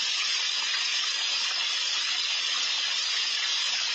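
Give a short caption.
Steady, even hiss of water churning in a small backyard pond, stirred by a fountain or aerator.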